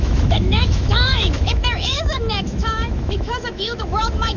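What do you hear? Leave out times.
Film soundtrack.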